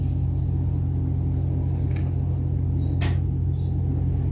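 A steady low hum with no other clear sound, apart from a single faint click about three seconds in.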